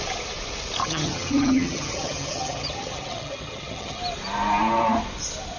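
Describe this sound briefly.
Farm animal calls.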